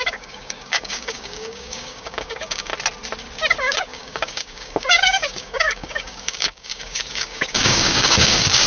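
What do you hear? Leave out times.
Plastic stretch film and packing tape being cut with a utility knife and torn off by hand: irregular crinkling and crackling with short squeaks from the stretched plastic.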